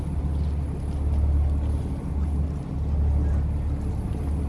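Low, uneven rumble aboard a small fishing boat at sea, swelling and dipping every second or two.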